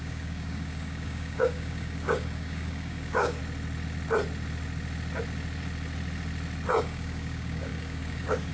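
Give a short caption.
Mini excavator's diesel engine idling steadily.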